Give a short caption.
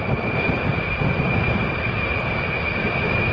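Ilyushin Il-76TD's four turbofan engines running loud and steady with a high whine over the jet noise.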